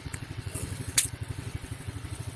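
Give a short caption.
A small wild melon being pulled apart by hand: a few sharp cracks and snaps as the stem and rind break.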